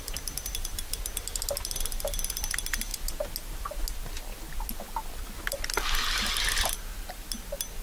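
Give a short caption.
Fishing reel whirring in repeated bursts, from cranking and line running off the drag, while a large fish is played and makes runs. There are scattered clicks over a steady low rumble.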